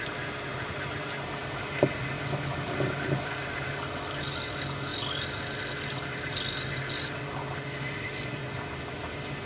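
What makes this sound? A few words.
faucet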